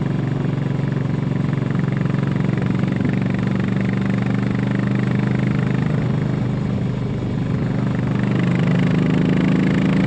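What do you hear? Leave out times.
Royal Enfield Classic 500 EFI's single-cylinder engine thumping through its exhaust on the move, heard from just above the exhaust pipe.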